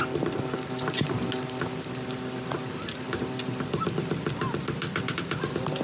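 Wood cooking fire crackling under a wok of frying chicken: scattered sharp ticks and crackles, with two louder knocks, one about a second in and one near the end.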